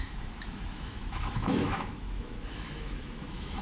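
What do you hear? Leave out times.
Hand tools, among them screwdrivers, clicking and clattering as they are picked out of a tool case on the workbench.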